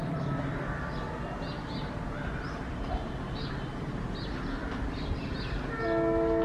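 Horn of an approaching Indian Railways express locomotive: one long blast of a steady multi-tone chord about five and a half seconds in, then a short blast right after. Faint birds chirp and a low rumble run under it before the horn.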